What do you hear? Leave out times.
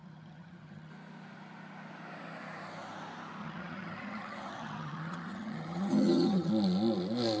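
Ferrari F430 Spider's V8 accelerating hard away from a standstill.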